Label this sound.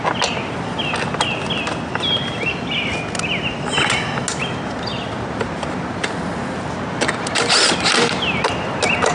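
impact driver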